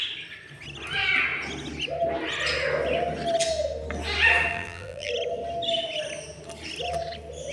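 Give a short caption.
Budgerigar chicks chirping and squeaking in the nest box, many short high calls throughout.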